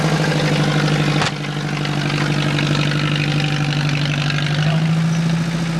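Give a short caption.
John Deere farm tractor engine running steadily.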